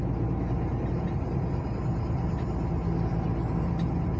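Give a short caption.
Steady engine and road noise of a car travelling along a highway.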